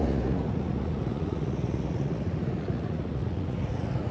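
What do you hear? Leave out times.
Steady low rumble of outdoor background noise.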